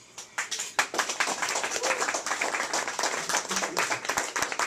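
Audience applauding: clapping starts about half a second in and quickly builds to steady applause.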